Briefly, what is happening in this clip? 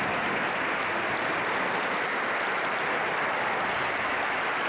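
Audience applauding steadily.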